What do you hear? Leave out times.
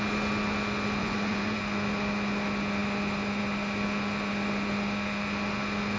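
E-flite 450 860kv brushless electric motor turning a 10x5 propeller, heard from a camera on board the RC trainer plane in flight: a loud, steady hum at constant pitch, the throttle held level, over a steady hiss of air rushing past.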